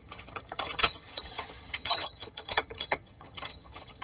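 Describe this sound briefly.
Hand ratchet clicking in quick runs of strokes as a bolt is wound on the car's underside, with short pauses between runs.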